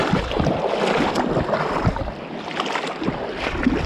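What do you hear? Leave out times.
Legs wading through shallow river water, a continuous uneven splashing and sloshing as the water pushes around them.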